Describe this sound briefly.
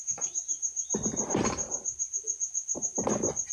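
An insect trilling steadily in a fast, even pulse, high in pitch.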